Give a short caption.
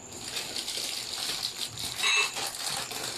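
Plastic wrapping crinkling and rustling as punching-ball parts are unwrapped and handled, with scattered light clicks and metallic clinks from the parts.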